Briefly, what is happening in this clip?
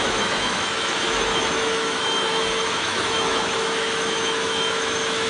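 Hoover WindTunnel Rewind bagless upright vacuum cleaner, a 12-amp model, running steadily at full power: a steady whine over the rush of air. It is pushed back and forth over a bare hardwood floor, with no carpet and no dirt to pick up.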